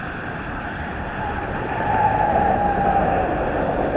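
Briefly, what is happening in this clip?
Steady outdoor rumble of wind and road traffic.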